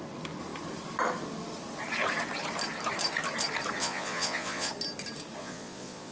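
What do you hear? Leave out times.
Metal spoon stirring wet semolina batter in a glass bowl: rapid clinks and scrapes of the spoon against the glass over a wet squelch.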